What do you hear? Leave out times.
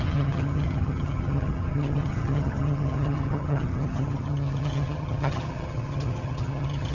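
Steady low rumble of a bus's engine and tyres on the road, heard from inside the passenger cabin, with a few faint rattles.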